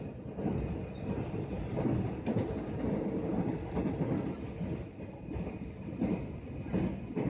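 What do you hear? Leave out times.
Electric commuter train (KRL) running along the line, heard from inside the carriage: a steady rumble of wheels on rail with scattered clicks over rail joints.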